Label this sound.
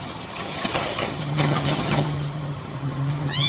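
cat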